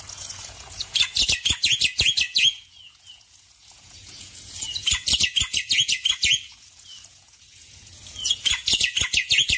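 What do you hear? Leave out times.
Male black-winged myna (jalak putih) singing.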